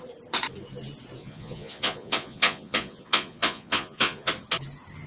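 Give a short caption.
Metal parts of a Singer sewing machine's underside mechanism clicking as they are handled and fitted.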